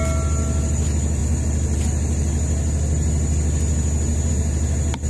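Fishing boat's engine running steadily, an even low drone with a fine regular pulse.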